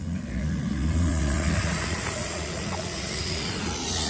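Two Razor MX500 electric dirt bikes riding past, one stock 36V and one fitted with a 48V lithium battery and 1800-watt Vevor motor. Their electric motors and chain drives give a steady low hum, with a hiss that swells as they go by.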